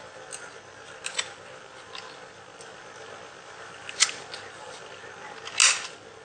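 Small scattered clicks and ticks as laptop Wi-Fi antenna cable connectors are handled and pressed onto the Wi-Fi card with a metal tool. One sharper click stands out past the middle.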